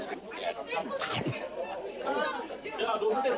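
Indistinct chatter of several voices talking at once in a restaurant dining room.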